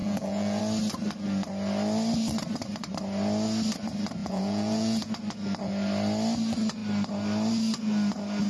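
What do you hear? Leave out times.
Peugeot 208 GTi's 1.6 turbo four-cylinder engine held at high revs.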